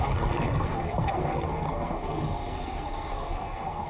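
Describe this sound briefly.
Scuba diver breathing underwater through a regulator.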